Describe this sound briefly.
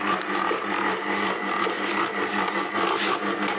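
Electric stand mixer running steadily as its dough hook kneads croissant dough in a steel bowl, a constant motor hum with frequent small clicks and knocks.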